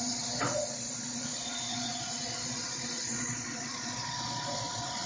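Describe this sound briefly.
Xenetech XOT 16x25 rotary engraving machine running with a steady high hiss and a faint whine.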